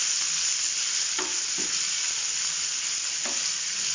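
Chopped onions sizzling steadily in hot oil in a frying pan as they are sautéed, with a few light knocks of a wooden spatula against the pan as they are stirred.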